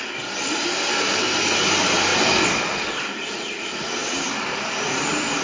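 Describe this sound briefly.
Electric motor of an HPI Sprint 2 RC drift car whining up and down in quick throttle bursts, with tyre scrub on a concrete floor.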